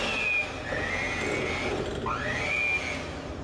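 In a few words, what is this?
electric mixer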